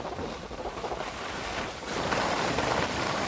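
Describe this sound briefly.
Skis hissing and scraping over packed snow, rising and falling through the turns.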